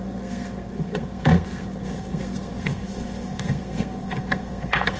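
Scattered light ticks and two sharp clicks, one about one and a half seconds in and one near the end, from hands working the plastic lower dash panel of a Toyota JZX90 loose, over a faint steady hum.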